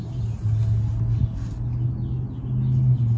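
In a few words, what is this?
vehicle engine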